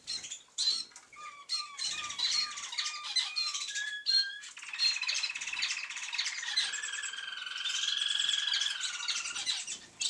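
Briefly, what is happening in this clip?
Canary singing: a string of short, repeated chirping notes.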